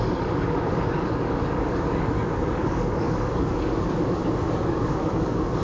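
Steady cabin noise of an Airbus A320neo airliner in flight: the even rumble of its engines and airflow heard from inside the passenger cabin.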